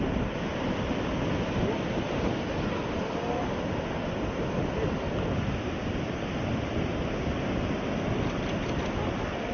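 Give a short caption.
Ocean surf breaking and washing in a steady rush, with wind buffeting the microphone.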